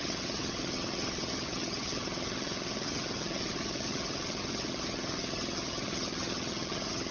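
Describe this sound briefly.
Table-mounted circular sawmill blade running and ripping coconut wood into beams: a steady machine hum with a hiss of the cut.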